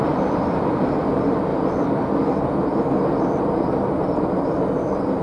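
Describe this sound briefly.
Freight train rolling by, its steady rumble slowly fading.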